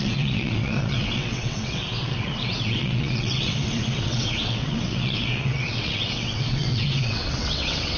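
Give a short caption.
Dawn chorus of many songbirds singing at once: a dense, unbroken tangle of overlapping high chirps and trills, over a steady low rumble.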